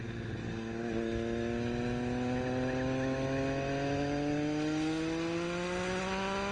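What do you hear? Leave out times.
Triumph Street Triple's 675 cc three-cylinder engine on the move.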